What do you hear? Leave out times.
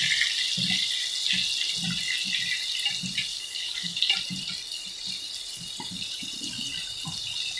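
Breaded chicken bites shallow-frying in hot oil in a nonstick pan: a steady sizzle, with frequent light taps and clicks as a wooden spatula and a metal utensil turn the pieces over.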